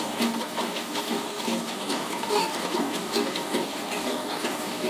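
Tabletop wet grinder running, its stone rollers turning through thick soaked kodo millet batter in the steel drum: a steady whir with fast fine clicking.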